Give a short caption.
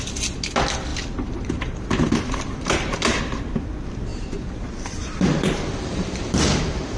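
Scattered plastic and metal clicks and clatters as a scooter top-case lock is handled and fitted into the plastic top box, with keys rattling.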